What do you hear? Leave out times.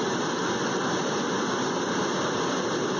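BPM-5 bipropellant rocket engine firing on a static test stand: a loud, steady rushing noise that holds unchanged throughout its burn.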